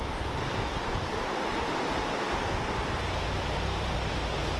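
Surf breaking on the beach, heard through wind buffeting the microphone: a steady rushing noise with a heavy, uneven low rumble.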